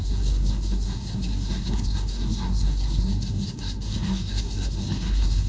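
Paintbrush stirring and scrubbing thick acrylic paint in a plastic palette well, a soft continuous brushing and scraping, over a steady low hum.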